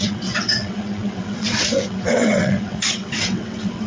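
A steady low electrical hum, with a few short rustles and knocks of handling close to the microphone.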